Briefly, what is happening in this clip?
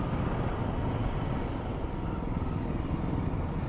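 Motorcycle running, a steady loud rumble with road noise.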